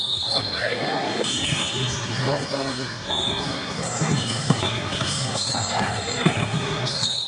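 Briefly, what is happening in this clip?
Live basketball game in a large gym hall: the ball bouncing on the hardwood court, sneakers on the floor, and players and spectators talking and calling out.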